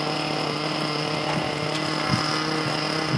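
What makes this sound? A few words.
hum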